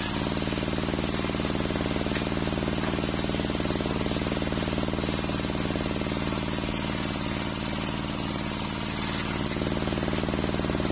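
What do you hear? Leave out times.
Large table-mounted circular sawmill blade running steadily under machine power, ripping waru wood planks into rafter stock. Its tone shifts several times as boards are fed through the blade and cleared.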